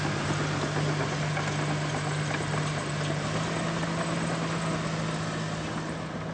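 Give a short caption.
Caterpillar D5M crawler dozer's diesel engine running steadily.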